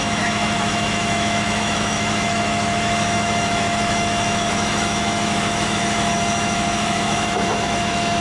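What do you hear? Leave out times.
A tracked multiple rocket launcher's engine running steadily, with a constant whine over it, while a rocket pod is hoisted onto the vehicle.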